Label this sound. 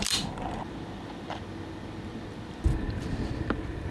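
clicks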